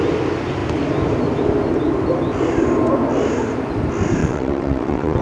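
Twin-engine jet airliner rumbling steadily as it climbs overhead after takeoff. A crow caws three times, about a second apart, midway through.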